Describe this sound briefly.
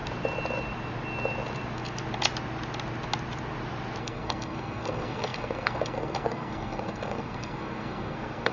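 Screwdriver backing small screws out of a circuit board in a plastic indicator housing.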